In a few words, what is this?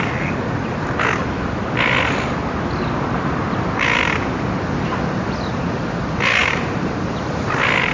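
bird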